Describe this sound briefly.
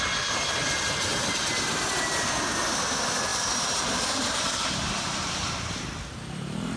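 Two jet airliners passing low overhead on landing approach, one after the other. Each one's engine noise swells and fades, with a whine that falls in pitch as it goes by.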